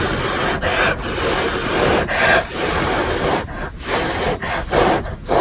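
A person blowing through pursed lips onto wet acrylic paint in a run of faint, short breathy puffs, about eight, each with a quick breath between.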